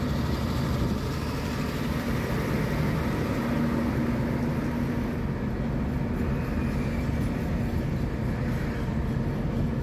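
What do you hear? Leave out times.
Steady road noise from a moving vehicle on a highway: low engine and tyre rumble with traffic passing.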